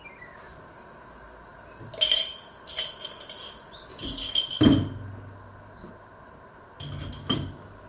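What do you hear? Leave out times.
Kitchenware being handled: dishes, glass and cutlery clinking and clattering in irregular bursts.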